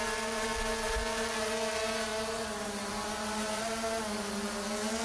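Small camera drone's electric motors and propellers, a steady buzzing whine that dips briefly in pitch near the end.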